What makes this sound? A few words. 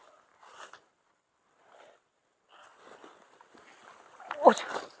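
rustling grass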